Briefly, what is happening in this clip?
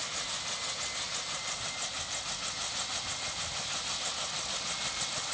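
Kaman K-MAX helicopter running on the ground: the steady whine of its turboshaft engine under the fast, even beat of its intermeshing rotors.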